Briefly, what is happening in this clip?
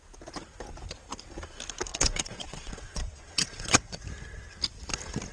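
Climbers moving over rough mountain ground: irregular footsteps with clinks and scrapes of metal climbing gear such as ice axes, over a steady low rumble.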